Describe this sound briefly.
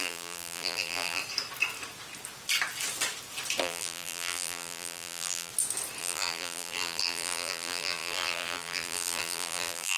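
Close-miked eating sounds: crab shells clicking and crackling as the meat is picked out by hand, with wet chewing in between. The clicks come irregularly.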